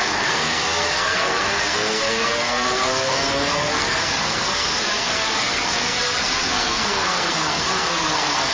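Derbi Senda 50's two-stroke engine, fitted with an Airsal 70cc cylinder and a Radical Midrace expansion-chamber exhaust, revving very loud: its pitch climbs steadily for about six seconds, then drops away over the last few seconds.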